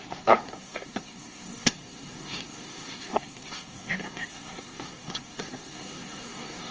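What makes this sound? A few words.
bucket stirring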